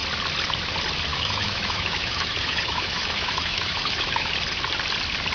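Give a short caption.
Shallow water trickling steadily over rocks.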